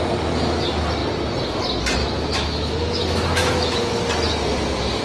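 Barn ambience: a steady low hum from ventilation fans, small birds chirping over and over, and three sharp clicks about one and a half to three and a half seconds in.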